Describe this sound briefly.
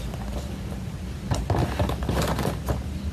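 A small cardboard model-kit box being handled and opened by hand: scattered faint taps, scrapes and rustles of cardboard and packaging.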